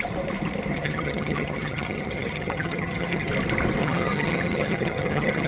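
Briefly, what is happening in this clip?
Underwater ambience heard through a GoPro's waterproof housing.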